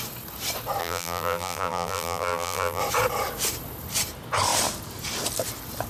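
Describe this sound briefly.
Dog panting in quick, rhythmic breaths while its coat is brushed with a metal-bladed deshedding brush, the strokes rasping through the loose undercoat.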